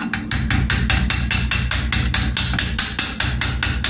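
Chipping hammer rapping slag off a fresh stick-electrode fillet weld on thin-walled square steel tube: rapid, even metal-on-metal taps, about five a second, starting about half a second in.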